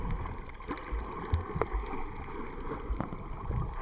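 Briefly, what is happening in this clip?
Muffled water sloshing and gurgling, picked up by a camera held underwater.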